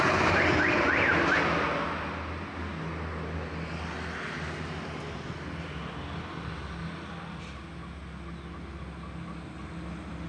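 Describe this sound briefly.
Road vehicles passing by, each one swelling and fading away.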